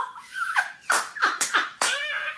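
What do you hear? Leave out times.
A woman's voice laughing and exclaiming in mock shock.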